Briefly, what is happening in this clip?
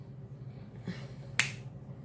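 A few sharp clicks or snaps.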